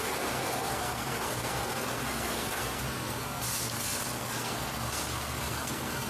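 Steady low hum and rumble of a grocery store's refrigerated display cases and background machinery, with a few faint clicks.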